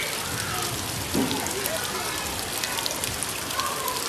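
Steady rain falling on leafy garden plants and wet ground, a dense patter of drops, with faint voices in the background.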